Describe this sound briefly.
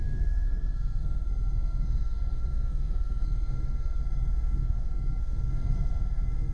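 Cabin noise of a Gazelle SA341C turbine helicopter in steady cruise.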